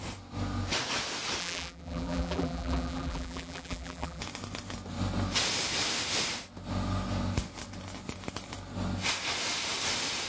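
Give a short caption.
MIG welder tacking a steel car body panel.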